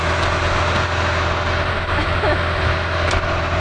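A car engine idling steadily with a low, even hum, and one light click about three seconds in.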